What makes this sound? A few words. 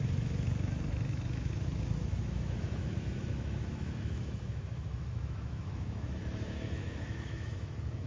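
monkey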